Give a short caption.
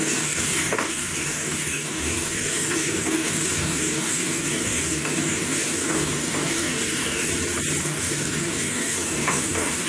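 Chicken strips, tofu and salted mustard greens sizzling as they stir-fry in a non-stick pan, turned by a wooden spatula with light scrapes against the pan.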